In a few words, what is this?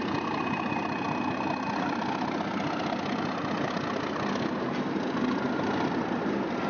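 diesel locomotive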